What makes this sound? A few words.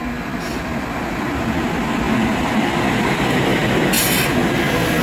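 light-rail train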